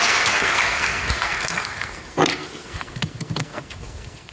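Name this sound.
applause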